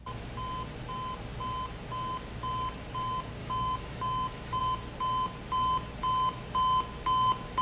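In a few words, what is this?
alarm clock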